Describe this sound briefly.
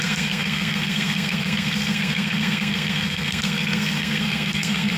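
Steady machine hum from a small motor running indoors, with a fast, even flutter. A few faint clicks sound over it.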